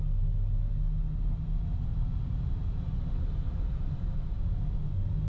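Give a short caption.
Cabin of a 2010 IC FE300 school bus with a MaxxForce DT diesel, heard from a rear seat while driving: a heavy, steady low rumble of engine and road.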